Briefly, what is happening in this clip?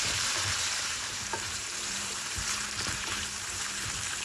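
Sliced pork and onion sizzling in a frying pan, seasoned with mayonnaise and ponzu, as they are stirred with chopsticks.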